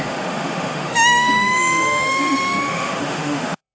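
A long, high, squeaky fart sound, one drawn-out note that rises slightly in pitch over about two seconds, starting about a second in, over faint hiss; the audio then cuts off abruptly.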